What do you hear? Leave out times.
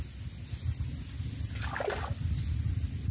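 Open marsh ambience.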